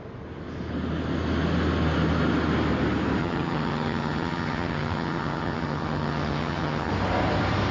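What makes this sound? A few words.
engine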